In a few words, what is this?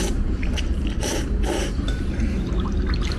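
noodle slurping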